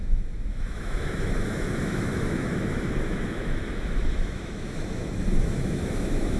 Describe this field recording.
Sound of the waves, Zoom H4n+Rode NT4